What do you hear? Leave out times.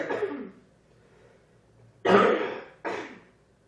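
A woman coughing.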